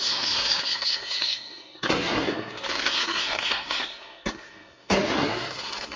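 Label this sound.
fireworks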